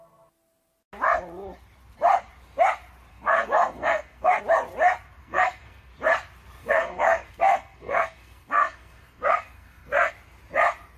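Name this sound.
dog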